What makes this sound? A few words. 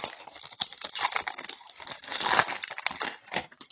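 card pack wrapper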